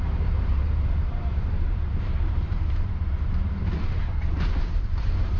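Bus running along the road, heard from inside: a steady low rumble of engine and road noise.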